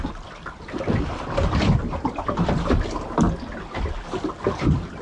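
Small waves slapping against the hull of a small boat drifting at sea, with wind on the microphone; the sharpest slaps come about every second and a half.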